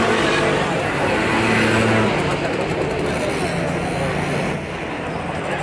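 A car engine running with a steady low hum, amid people talking in the street.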